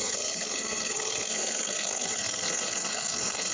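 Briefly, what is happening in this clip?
Antique telegraph sender (messenger call box) ringing after its handle is turned: a click.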